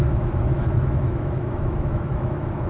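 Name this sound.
rumble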